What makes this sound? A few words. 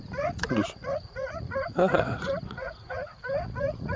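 animal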